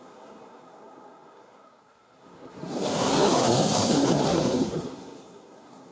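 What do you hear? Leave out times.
Sea surf washing onto a pebble beach.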